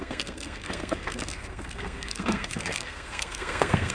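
Rustling, bumps and clicks of clothing and handling as people climb into a car, over a low steady hum and muffled voices.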